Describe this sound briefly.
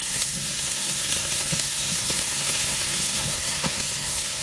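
Sausages sizzling on the grates of a Weber gas grill, a steady hiss that swells as the lid is lifted.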